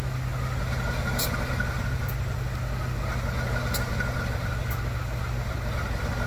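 GE U23B locomotive's 12-cylinder FDL diesel engine running steadily with an even, low drone, a few faint ticks over it.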